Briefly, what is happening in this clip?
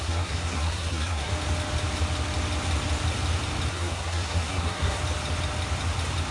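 Diesel locomotive engines running steadily at low power: a loud, even low drone with no change in pitch.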